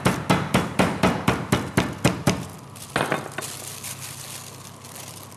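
Chicken breast being pounded thin under a plastic sheet on a wooden cutting board, about four quick strikes a second. The strikes stop about two and a half seconds in, one more follows, and then the plastic rustles as the flattened escalope is lifted.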